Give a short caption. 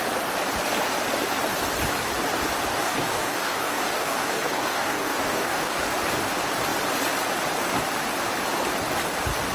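Stream water rushing and splashing steadily through a breach in a beaver dam being raked apart, the pent-up water draining out. A few light knocks sound over it.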